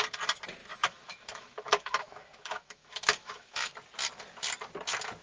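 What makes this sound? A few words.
clicking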